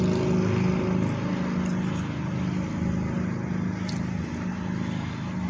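Steady low hum of a car idling, heard from inside the cabin, with a faint tick about four seconds in.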